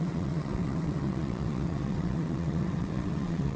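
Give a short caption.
Interior noise of a Muni Metro J Church light-rail car running along the street: a steady low hum over an uneven low rumble.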